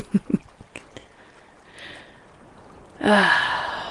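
A young woman's short laugh of four or five quick falling pulses. About three seconds in comes a loud, breathy 'ahh' sigh that fades away over about a second.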